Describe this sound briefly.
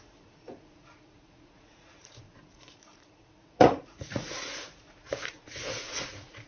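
Silicone spatula stirring flour and water into a shaggy pita dough in a clear mixing bowl: soft scraping swishes in several separate strokes, with a few sharp knocks of the spatula against the bowl.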